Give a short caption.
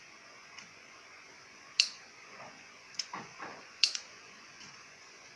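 About a dozen sharp, irregular clicks and taps from soldering tools working on a CRT television's circuit board as two capacitors are desoldered. A couple of them come with a short falling swish.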